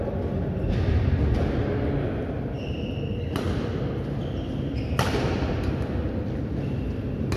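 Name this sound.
badminton racket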